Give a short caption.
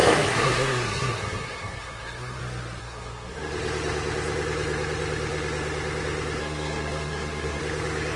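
Koenigsegg Agera RS twin-turbo V8 revved in short blips while standing in neutral.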